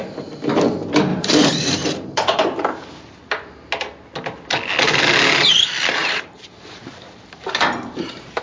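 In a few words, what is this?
cordless drill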